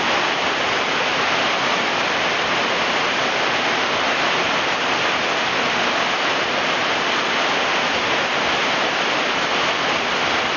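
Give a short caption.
Heavy rain falling steadily: a dense, even hiss that does not let up.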